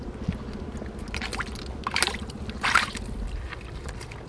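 Shallow rock-pool water sloshing and splashing as a gloved hand plunges in and gropes after a crab. Two sharper splashes come about two and three seconds in.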